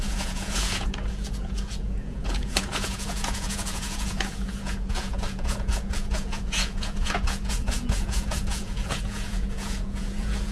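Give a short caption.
Hands rubbing, scraping and handling small plastic model parts on a newspaper-covered bench, with many small irregular clicks and taps.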